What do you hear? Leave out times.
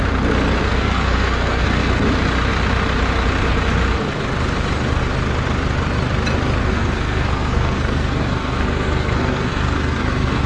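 A flatbed tow truck's engine idling steadily.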